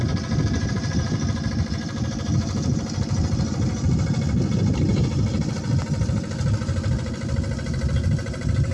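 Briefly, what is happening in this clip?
The Yanmar TF65R single-cylinder diesel engine on a Quick Impala two-wheel hand tractor, running under load as the tractor pulls through wet paddy mud.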